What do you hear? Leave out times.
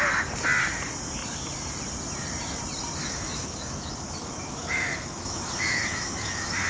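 Birds calling outdoors.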